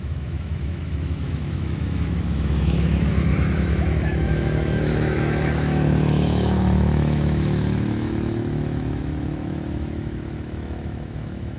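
A motor vehicle passing by: its engine hum and road noise swell, are loudest in the middle, then fade away.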